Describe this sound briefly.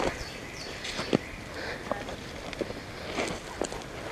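Footsteps in boots on a dirt trail, with irregular crunches, thuds and the rustle of brushing past weeds and branches.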